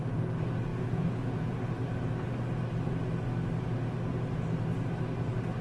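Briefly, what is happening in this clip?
Steady hum of a kitchen range hood's exhaust fan running.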